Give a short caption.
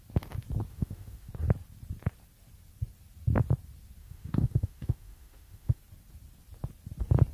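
Wind buffeting the microphone in irregular low thumps and rumbles, with a few sharper knocks.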